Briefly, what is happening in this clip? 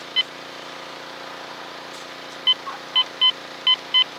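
Quest Q20 metal detector sounding short beeps, all at the same pitch, as its coil sweeps back and forth over a buried target.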